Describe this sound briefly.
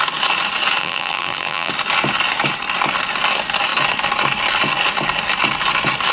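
Hand-crank coffee grinder being turned, crunching beans in a steady rhythm of grinding strokes, with two short pauses in the cranking.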